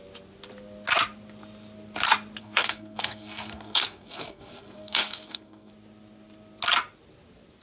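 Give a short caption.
Slime being pressed, squeezed and poked by hand, giving sharp wet pops and clicks at irregular intervals.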